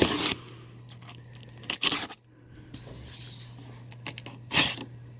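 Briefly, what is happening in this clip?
Packing tape being ripped off a cardboard shipping box as it is opened.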